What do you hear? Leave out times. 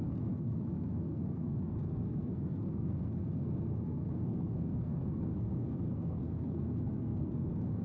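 Steady low roar inside the cabin of a Boeing 737-800 climbing after take-off: the CFM56-7B engines at climb power and the rush of air past the fuselage.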